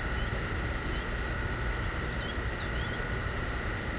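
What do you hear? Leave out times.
Small DC motor pump of a homemade toy fuel dispenser running with a steady high whirring buzz while it fills a miniature tanker through a hose nozzle. After a cut the sound drops to a quieter steady high whine, broken by a few sharp clicks.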